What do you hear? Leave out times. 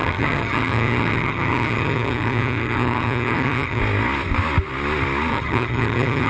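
Honda racing quad's engine revving up and down under hard throttle over a rough dirt trail, with knocks and clatter from the bumps.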